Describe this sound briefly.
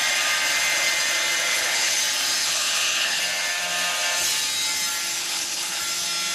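Angle grinder with a diamond disc cutting a ceramic wall tile along a marked line: a steady, gritty cutting noise over the motor's whine.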